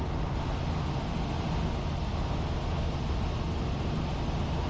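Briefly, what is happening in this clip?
Helicopter in steady flight: a loud, even drone of rotor and engine, strongest in the deep low end.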